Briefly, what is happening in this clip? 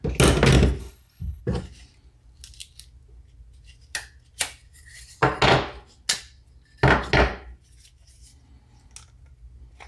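One-handed bar clamps and a steel C-clamp being released and set down on a workbench, along with wooden clamping blocks. About five loud knocks and clatters are spread through, with small clicks and handling noise between them.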